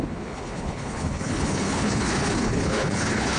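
DSB IC3 diesel multiple unit running in alongside the platform: a steady rumble of engines and wheels with a thin high whine held throughout.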